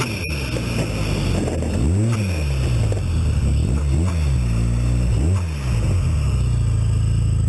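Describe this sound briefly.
Turbocharged 2012 Arctic Cat M1100 snowmobile's four-stroke three-cylinder engine revving up and down in quick blips.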